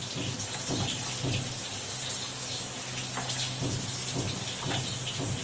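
Kitchen knife slicing through stacked pastry sheets on a cutting board: a run of short, irregular cutting taps, several a second, over a steady hiss and low hum.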